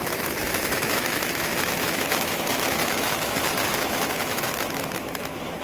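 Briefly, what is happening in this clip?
Fountain firework ('volcano') spraying sparks, with a steady hiss and fine crackle.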